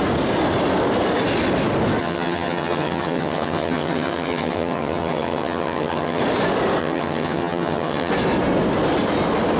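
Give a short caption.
Freight cars of a long mixed freight train (tank cars and covered hoppers) rolling past close by. Their steel wheels clack over the rail joints in a steady, loud rush.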